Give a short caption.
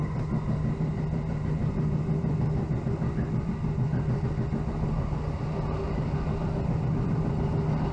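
Electric local train running at speed, heard from inside the passenger car: a steady rumble with a low hum, and a few faint clicks along the way.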